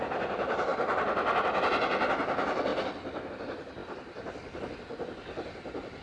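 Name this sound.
steam train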